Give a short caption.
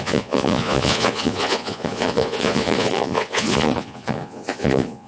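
Cardboard and plastic toy packaging being handled.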